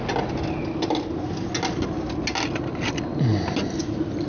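Japanese food vending machine dispensing a boxed item. Its motor hums steadily from just after the start, with a run of sharp clicks and clatters as the mechanism works, and a short low falling sound about three and a half seconds in.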